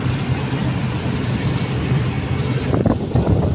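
Inside a moving bus: steady low engine drone and road noise, turning choppier with short jolts and rattles near the end.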